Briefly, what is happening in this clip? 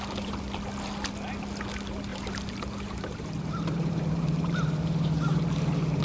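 Minn Kota electric trolling motor on a canoe, humming steadily under the load of towing a tube on a rope.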